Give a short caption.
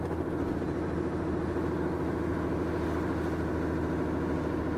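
Diesel engine of a Mercedes Actros truck running under way, heard from inside the cab, with a steady low note.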